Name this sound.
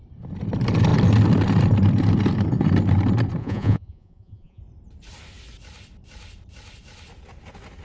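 wet concrete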